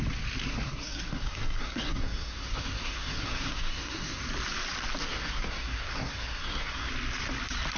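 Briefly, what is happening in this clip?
Bicycle rolling along a dirt farm trail: steady tyre and riding noise.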